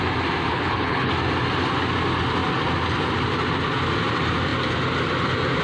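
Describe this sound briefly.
Rice combine harvester running as it harvests, its engine and threshing machinery making a steady, dense mechanical din.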